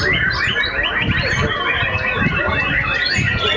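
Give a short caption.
Several caged white-rumped shamas (murai batu) singing at once: a dense, continuous chorus of rapid chattering phrases, trills and whistles.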